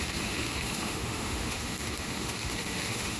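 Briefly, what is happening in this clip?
A low, steady sizzle with a few faint crackles from pork sausage browning in a pot on a burner.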